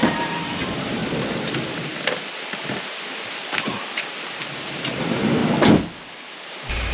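Steady rain falling, with scattered drip-like ticks and a loud knock about five and a half seconds in.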